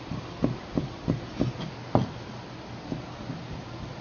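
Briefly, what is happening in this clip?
Kitchen knife chopping strips of raw shark on a plastic cutting board.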